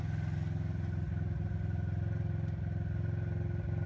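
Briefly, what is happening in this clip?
Vehicle engine idling steadily close by.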